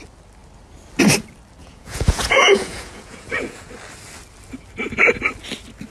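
A boxer dog making a few short sounds spread across several seconds, the loudest about halfway through.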